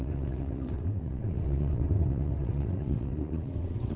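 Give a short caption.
Lorry engine and drive noise heard inside the cab as the truck is steered round a roundabout and pulls away.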